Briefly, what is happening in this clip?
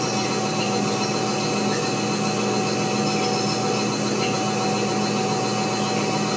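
Steady background hiss with a faint constant hum, unchanging throughout, with no distinct sounds.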